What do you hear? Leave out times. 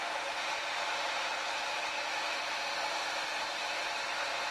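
Handheld hot-air tool blowing steadily, heating small capacitors on a circuit board.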